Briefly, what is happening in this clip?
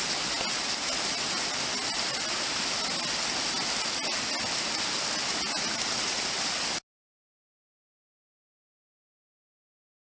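Mountain stream running and splashing over rocks, a steady rush of water.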